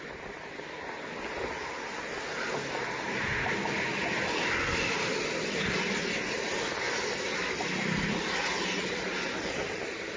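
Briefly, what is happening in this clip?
Steady road traffic, cars and motor scooters driving past close by, the engine and tyre noise swelling and fading as each vehicle goes by.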